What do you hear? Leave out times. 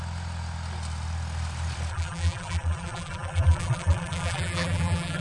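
Vintage Allis-Chalmers tractor's four-cylinder engine running steadily, with occasional sharp metallic clanks.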